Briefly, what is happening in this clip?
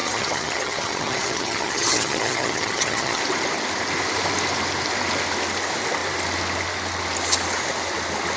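Steady rushing of a flowing river.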